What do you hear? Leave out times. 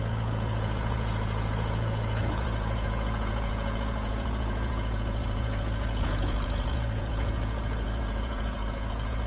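Mauldin 1550-D asphalt paver's diesel engine running steadily at idle, with a few brief clanks from the machine.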